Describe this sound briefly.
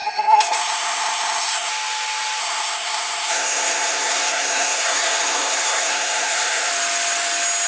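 Bench table saw running with a steady motor whine while its blade cuts the central kerf through the plywood sled base.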